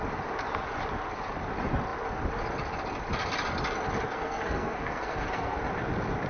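Bicycle riding noise: wind buffeting the microphone over the steady rolling and rattle of the moving bike, with a brief cluster of clicks about three seconds in.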